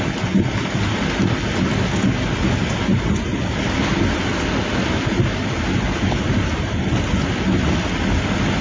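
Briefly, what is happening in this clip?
Heavy rain beating on the roof and windshield of a Daihatsu Gran Max on the move, heard from inside the cabin: a steady, dense hiss with a low rumble underneath.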